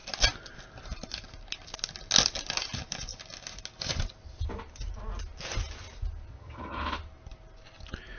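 Paper rustling and tearing as a pack of Upper Deck hockey cards is opened and the cards are pulled out and shuffled: a scatter of soft, short crinkles and scrapes.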